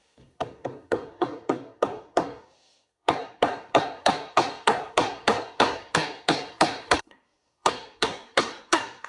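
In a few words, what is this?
hammer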